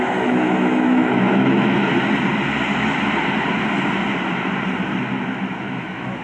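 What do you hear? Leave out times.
C-130 Hercules's four turboprop engines running, a steady propeller drone.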